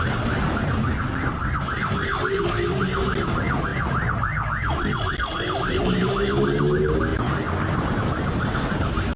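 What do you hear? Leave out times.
Police siren yelping in a fast, steady warble over a motorcycle engine that revs up several times, with road and wind rush underneath.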